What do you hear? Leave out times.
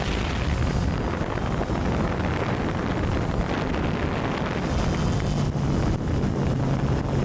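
Camera drone in flight: wind buffeting its microphone over the steady whir of its propeller motors.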